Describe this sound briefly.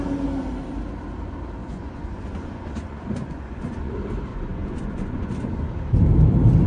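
Steady road and engine noise inside a van's cab while driving. It jumps abruptly in level a few times: louder and fuller during the faster stretch on the dual carriageway, quieter on the slower road.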